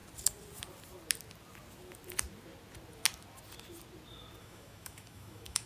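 A handful of faint, sharp clicks at irregular intervals, about half a dozen in all, over quiet room noise.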